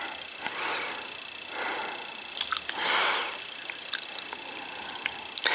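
Soft breathy puffs and faint wet mouth clicks close to the microphone, several short breaths about a second apart, the loudest about two and a half seconds in.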